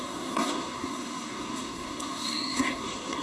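A single sharp crack of a baseball impact about half a second in, loud against the background. A bird chirps a quick series of short notes at the start.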